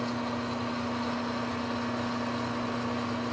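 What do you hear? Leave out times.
Manual lathe running with the threading feed engaged, a steady hum with one strong low tone, as the tool travels along the bolt on a light first single-point threading pass.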